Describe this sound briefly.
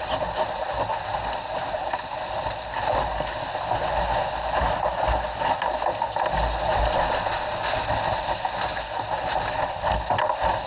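Water rushing and splashing along the hull of a Cherub sailing skiff moving fast through chop, with frequent sharp slaps and knocks from waves and spray hitting the boat.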